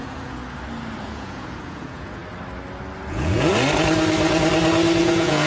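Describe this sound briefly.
Porsche 911 flat-six engine running steadily.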